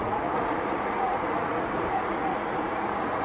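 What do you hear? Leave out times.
International Harvester TD20E bulldozer working, its 800 cubic inch DVT800 V8 diesel running hard with engine speed rising and falling.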